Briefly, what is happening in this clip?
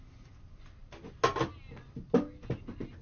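Cardboard trading-card box handled and slid on a tabletop: rubbing and scraping of cardboard, broken by several sharp knocks and taps.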